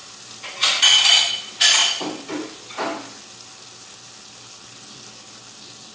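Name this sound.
cookware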